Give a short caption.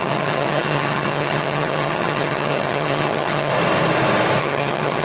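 Small electric fan heater running, a steady rush of blown air.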